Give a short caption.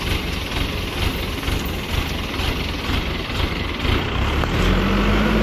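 Rice combine harvester running: its engine and threshing machinery make a dense, steady mechanical noise.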